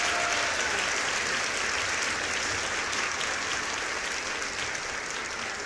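A crowd applauding, a dense clapping that slowly dies away.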